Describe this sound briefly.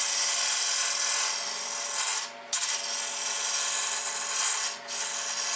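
Wood lathe running with a steady motor hum while a hand-held turning tool cuts the spinning wooden column. The cut is a loud hiss that comes and goes as the tool is pressed to the wood and lifted, in long passes and short quick touches while beads and coves are shaped.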